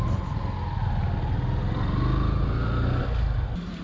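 Motorcycle engine running as the bike rides off, its pitch rising and falling with the throttle. Just before the end the engine sound drops away abruptly to a quieter steady hum.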